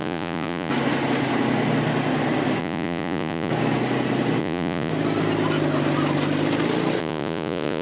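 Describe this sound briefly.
Engines of vintage military vehicles driving slowly past one after another on grass.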